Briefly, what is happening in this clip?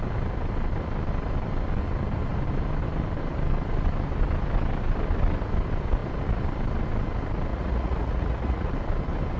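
Wind buffeting the drone camera's microphone: a steady low rumble with uneven gusty peaks.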